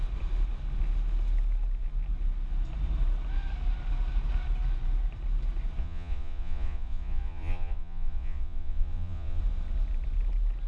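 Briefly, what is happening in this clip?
Audi S4 engine and road noise heard from inside the cabin at speed on a race track.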